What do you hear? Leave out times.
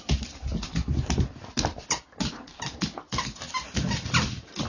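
Golden retriever and dachshund play-wrestling over a plush toy: rough-play dog noises over many quick clicks and scuffs of claws on the hard floor.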